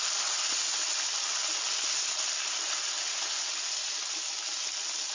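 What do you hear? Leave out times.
Shallots and dried red chillies sizzling in hot oil in a non-stick pan as they are sautéed, with short scrapes and taps of a wooden spatula stirring them. The sizzle slowly dies down.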